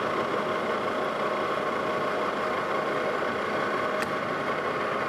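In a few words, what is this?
lathe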